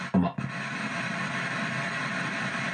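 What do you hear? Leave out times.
P-SB7 ghost box sweeping through radio stations over its small speaker: steady radio static.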